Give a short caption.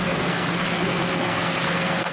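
Fire engine's engine running steadily with a constant low drone, under an even hiss.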